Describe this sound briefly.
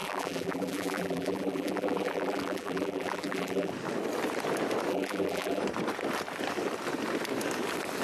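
Mountain bike ridden over a dry dirt forest trail, heard through a camera mounted on the bike: a steady rush of tyre noise with constant small rattles and knocks from the bike and the mount over the bumps.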